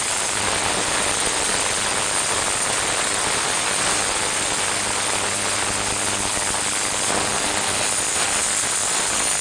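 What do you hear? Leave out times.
Ultrasonic cleaner running: a steady hiss and buzz of cavitation in the water-filled tank.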